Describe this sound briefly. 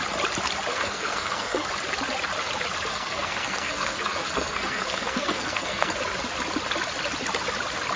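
Shallow creek water running steadily over and between rocks, a continuous rush and trickle.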